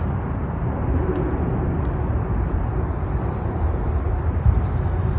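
Outdoor city ambience: a steady low rumble of wind and distant traffic, with a few faint, high bird chirps, one of them a short falling call about halfway through.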